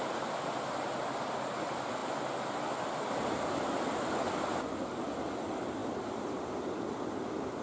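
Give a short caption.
River in flood rushing over rocks and a weir in a steady wash of water noise.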